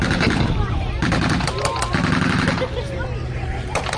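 Blank gunfire from machine guns and rifles in quick, overlapping bursts, dense for the first two and a half seconds and thinning to scattered shots after about three seconds.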